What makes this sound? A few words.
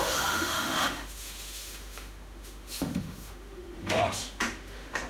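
hand plane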